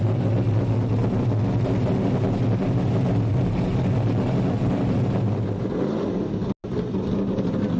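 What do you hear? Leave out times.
A loud engine running steadily.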